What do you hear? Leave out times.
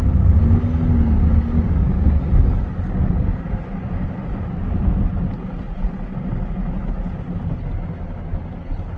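Steady road and engine noise of a moving car, heard from inside the cabin.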